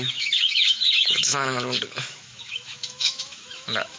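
Birds chirping and chattering at a bird farm, with a brief spoken voice about one and a half seconds in.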